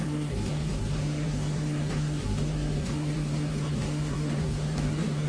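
Steady electrical mains hum with its overtones, even in level throughout, with faint scattered ticks.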